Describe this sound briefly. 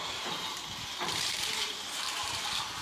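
Battery-powered toy Thomas train's small electric motor and gears whirring steadily as it runs along plastic roller-coaster track, with a few sharp clacks over the track joints.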